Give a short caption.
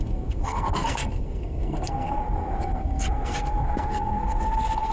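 Light clicks and taps of a plastic speaker housing, drivers and circuit board being handled and fitted together.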